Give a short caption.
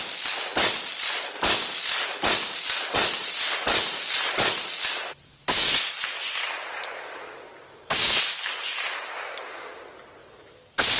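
Kel-Tec CMR-30 semi-automatic rifle firing .22 WMR (22 Magnum) rounds.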